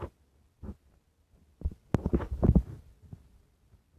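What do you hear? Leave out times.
Muffled thumps and rustling from the phone being handled and plush toys being moved against it, in irregular bursts.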